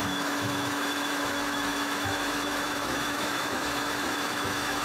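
Countertop electric blender running steadily, a constant motor hum and whir as it churns a liquid cake mixture.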